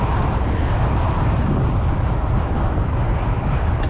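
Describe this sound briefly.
Wind rushing over an action camera's microphone on a moving road bike, with the tyres rolling on asphalt: a loud, steady rush that does not let up.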